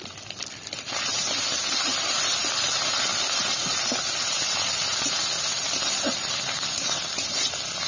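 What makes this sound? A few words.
frying oil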